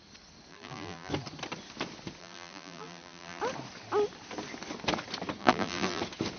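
Rustling of clothing, tactical gear and dry straw with scattered small clicks and knocks as a child is lifted and carried, with a couple of a child's brief whimpers about three and a half seconds in.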